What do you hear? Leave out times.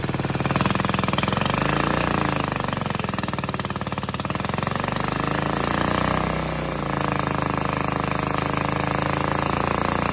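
Turbocharged single-cylinder air-cooled diesel engine (168F type with an RHB31 turbo) being revved up and held several times, dropping back between.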